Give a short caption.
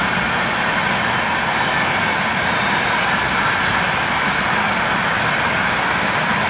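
BNSF freight train of hopper cars rolling past a grade crossing: a steady rumble and clatter of steel wheels on the rails, without a break.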